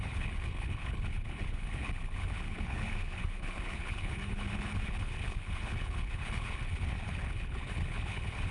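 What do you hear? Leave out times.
Steady rush of wind over an outside-mounted camera on a BMW at track speed, with the car's engine and tyre noise underneath and no clear gear changes or revving.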